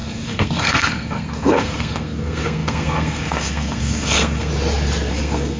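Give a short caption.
Paper rustling and handling noises.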